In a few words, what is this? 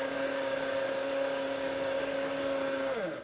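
blender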